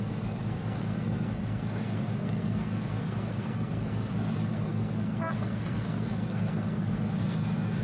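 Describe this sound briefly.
Motorboat engines running steadily as boats pass at speed, with the wash of their wakes and wind buffeting the microphone.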